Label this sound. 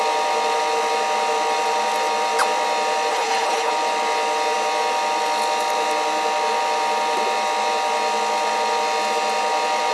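kitchen utensils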